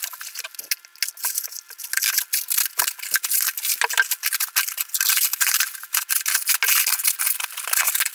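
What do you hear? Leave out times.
Thin black plastic postal wrapping being torn and pulled off by hand, a long irregular run of crinkling and ripping.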